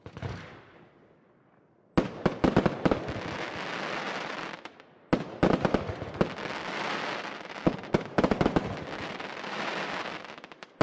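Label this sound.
fireworks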